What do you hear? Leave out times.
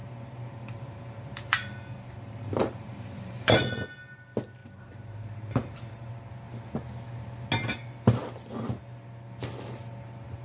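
Metal parts of a ceiling fan motor, its housing and rotor ring, knocking and clinking against each other and the workbench as they are handled.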